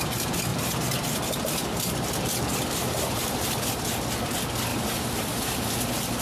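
Hand trigger spray bottle misting apple cider vinegar and water onto pork ribs in a smoker: rapid, repeated short hisses of spray, squirt after squirt.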